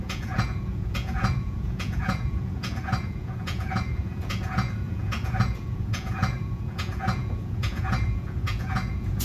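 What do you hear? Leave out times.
Metra commuter train running along the rails, heard from inside its cab car.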